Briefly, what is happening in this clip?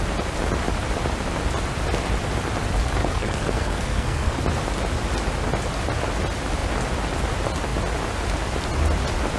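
Steady rain falling, an even, unbroken hiss of many drops at a constant level.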